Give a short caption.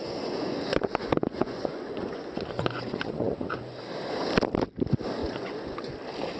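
Breaking surf and whitewater rushing and sloshing around a sea kayak's hull and deck, rising in louder surges as waves break over the bow. Now and then there is a sharp knock.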